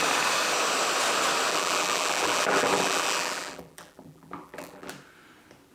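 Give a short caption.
Heat gun blowing hot air at a computer motherboard to soften its solder so the components can be pulled off.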